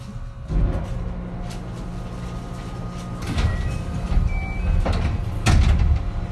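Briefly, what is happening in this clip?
Doors of a JR West 223 series 2000 electric train sliding shut.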